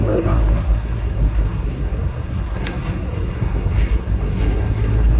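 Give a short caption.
Volvo B9TL double-decker bus's six-cylinder diesel engine running with a steady low drone, mixed with road noise, as heard from the upper deck.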